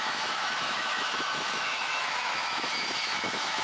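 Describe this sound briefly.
Boeing C-17 Globemaster III's four Pratt & Whitney F117 turbofans running on the ground as it taxis.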